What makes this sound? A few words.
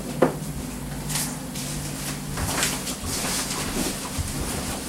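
knocks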